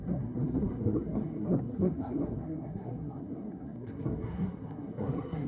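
Passenger train running at speed, heard from inside the carriage: a steady rumble with the wheels knocking over rail joints and points, the knocks bunched in the first couple of seconds. A faint high squeal comes in after about four seconds.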